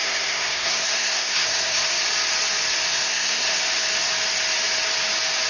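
Steady whooshing hum of an electric appliance motor moving air, unchanging throughout.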